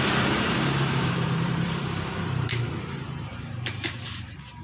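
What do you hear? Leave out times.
A small engine running steadily.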